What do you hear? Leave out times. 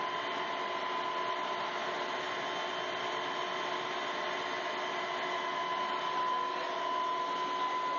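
Plastic filament extrusion machine running.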